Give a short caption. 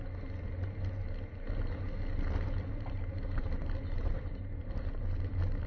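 Ford Sierra Cosworth 4x4's turbocharged four-cylinder engine running hard on a gravel stage, heard from inside the cabin, with gravel and the rough surface rattling underneath.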